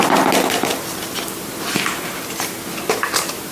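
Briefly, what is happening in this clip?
A small cardboard earbud box being handled and opened: rustling, scraping and tapping of the box and its lid.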